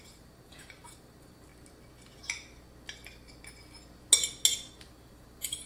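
A metal fork clinking and scraping on a plate as spaghetti is twirled onto it: scattered light clicks, the loudest two close together a little under four and a half seconds in.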